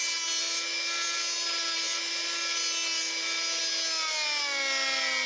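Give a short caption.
Bosch oscillating multi-tool running, its plunge blade cutting a hole in a timber dashboard.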